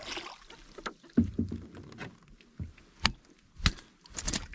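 Scattered knocks and thuds in a small rowboat, with a wash of splashing water in the first second.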